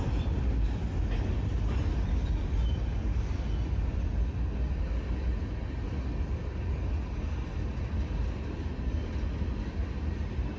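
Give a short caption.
Freight train cars (covered hoppers and tank cars) rolling past, steel wheels on rail: a steady low rumble with occasional clicks and clanks.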